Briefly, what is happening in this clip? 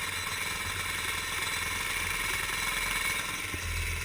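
Racing kart engine running at speed, heard from an onboard camera on the kart.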